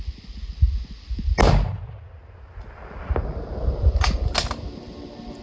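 A single hunting-rifle shot about one and a half seconds in, loud and sharp with a short fading tail. About two and a half seconds later come two quick sharp clicks, a third of a second apart.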